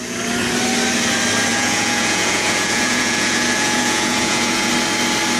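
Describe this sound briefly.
Two sharp clicks.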